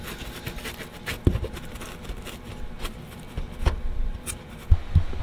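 Handling noise: scattered light clicks and knocks of hands at work, with heavier low thumps in the last second.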